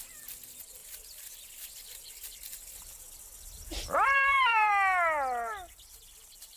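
A Cape buffalo calf bawls once, about three and a half seconds in: one long, high call that rises sharply and then slowly falls, lasting about two seconds. Faint scattered ticks and rustles lie under it.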